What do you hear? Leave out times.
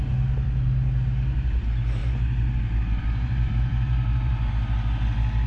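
Diesel engine of a Hyundai HX85A excavator running steadily close by, a loud low drone.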